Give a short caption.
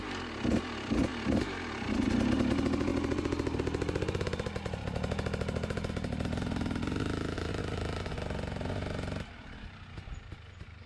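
Enduro dirt bike engine revving in bursts.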